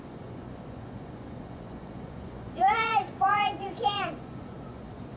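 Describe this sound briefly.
A child's voice giving three short, high-pitched calls in quick succession, each rising and falling in pitch, over a steady background hiss.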